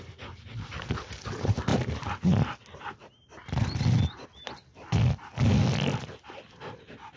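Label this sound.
dog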